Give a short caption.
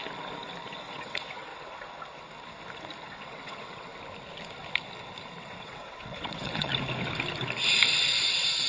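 A scuba diver breathing through a regulator underwater.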